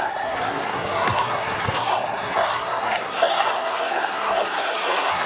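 A basketball being dribbled on a hardwood gym floor, with a few bounces standing out about a second in, under the steady voices and shouts of a crowd in a large gym.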